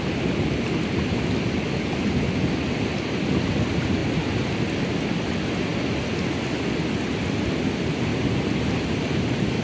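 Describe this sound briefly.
Steady rushing of the Salt River's fast, shallow riffle, an unbroken noise with a low rumble.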